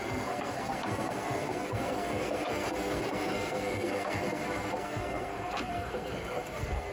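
Hotpoint WMXTF742 washing machine running a wash, its drum turning the sudsy load: a steady motor hum with uneven clicks and knocks.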